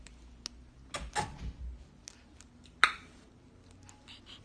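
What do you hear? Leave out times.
About eight short, sharp clicks and crackles scattered irregularly as a baby plays with a soft fabric toy.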